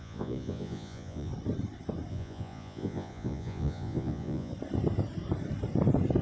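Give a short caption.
Wind buffeting a phone's microphone in irregular gusts, with a faint steady wash of surf beneath.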